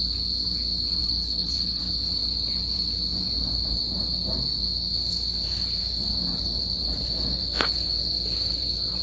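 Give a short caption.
Crickets chirring in a steady, unbroken high-pitched drone.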